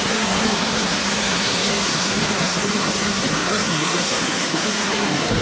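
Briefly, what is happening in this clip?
Steady, even background noise of a warehouse loading dock, like air handling or distant machinery, with no distinct knocks or voices.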